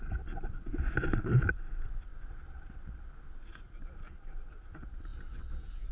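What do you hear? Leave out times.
Wind rumbling on the microphone and choppy lake water lapping against a small boat's hull.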